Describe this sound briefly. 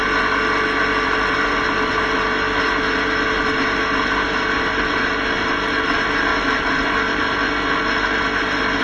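Motorcycle cruising at a steady highway speed: constant engine drone mixed with wind and road noise, with no change in pitch or level.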